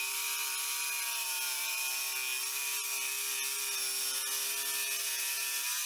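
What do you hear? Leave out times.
Corded 380 W electric jigsaw cutting through a softwood board, its motor running with a steady whine.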